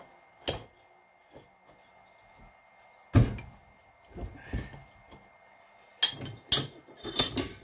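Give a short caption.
Wrench and metal tools clanking and knocking against a rusty hydraulic cylinder and its line fitting as the line is worked off. About eight sharp knocks, irregularly spaced, some with a short metallic ring.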